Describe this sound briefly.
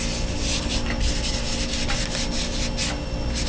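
Foam blending tool rubbing ink onto cardstock in small circles: faint, soft scrubbing strokes over a low steady hum.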